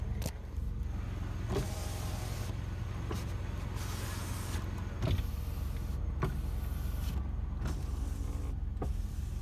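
1995 Buick LeSabre's 3.8-litre V6 idling steadily, heard from inside the cabin, while a power window motor runs briefly twice, about one and a half and three and a half seconds in. Several sharp clicks are scattered through it.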